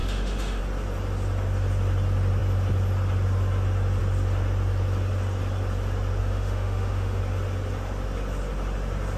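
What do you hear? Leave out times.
A motor launch's engine drones steadily, heard from inside the passenger cabin.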